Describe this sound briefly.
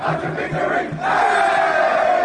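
A football team shouting together in a post-game team cheer: two long, loud group yells with a lull between them.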